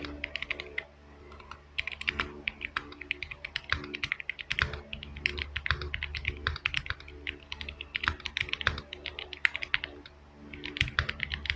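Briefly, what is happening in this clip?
Fast touch typing on a DZ60 mechanical keyboard fitted with Koala switches in an aluminium case: a dense patter of key clacks in runs, broken by brief pauses.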